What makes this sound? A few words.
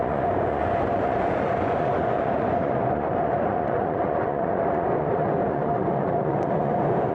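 jet engine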